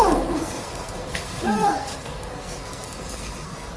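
Baby monkey giving two short pitched calls: a falling one right at the start and a brief arched one just under two seconds in.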